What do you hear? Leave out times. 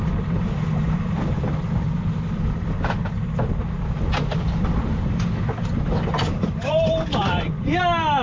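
Outboard motor running steadily at low speed.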